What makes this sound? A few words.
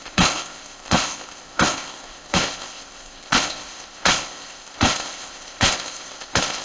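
wood chopping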